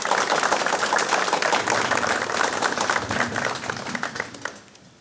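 An audience applauding with dense clapping that dies away near the end.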